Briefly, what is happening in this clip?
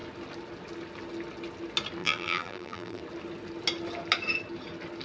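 Pork knuckles braising in a pot of dark liquid, bubbling at a steady simmer, with a steady low hum underneath.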